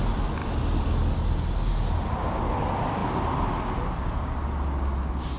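Road traffic on the adjacent road: a steady rush of tyre and engine noise that swells about halfway through as a vehicle goes by.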